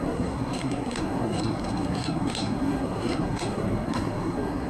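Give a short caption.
Plastic action-figure dinosaur being worked by hand: its moving parts give a dozen or so small, scattered clicks.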